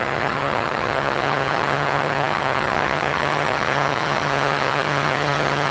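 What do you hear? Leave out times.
Steady outdoor background rumble of distant traffic and wind.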